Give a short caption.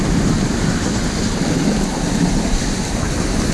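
Steady wind rumble on the microphone of a camera riding on a moving dog sled as it runs over snow.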